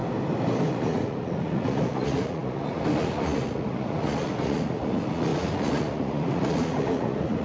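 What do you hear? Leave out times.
Long freight train running through a station at speed: a continuous rumble of wheels on rail, with a steady rhythmic clatter of wheel sets over the rail joints.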